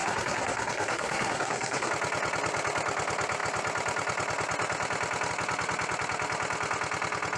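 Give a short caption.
Lombardini LDA96 single-cylinder air-cooled diesel engine on a Pasquali two-wheel tractor, running steadily with a rapid, even knock of firing pulses while the rotary tiller works the soil. It grows gradually fainter as the tractor moves away.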